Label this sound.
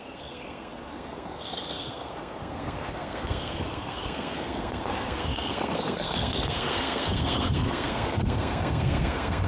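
songbird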